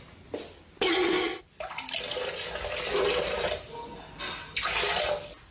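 Water splashing and sloshing in a toilet bowl as a husky stands with a hind leg in it. Two short, loud, sudden sounds break in, one about half a second in and one near the end.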